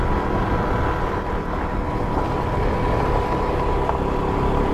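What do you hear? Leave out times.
KTM RC390's single-cylinder engine running under way on a ride, heard through wind rush on a helmet-mounted phone.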